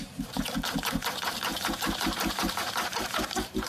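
Metal spoon stirring thick batter in a plastic bowl: a fast, continuous run of wet scraping clicks. Beneath it runs a steady low pulse, about six beats a second.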